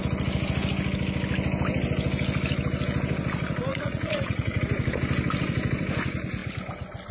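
A small engine running steadily off-camera with a fast, even pulse, fading away near the end.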